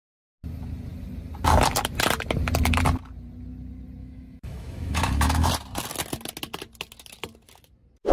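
A car's tyre rolling over and crushing plastic toys on asphalt: a low rumble with two spells of cracking and crunching plastic, then one sharp crack near the end.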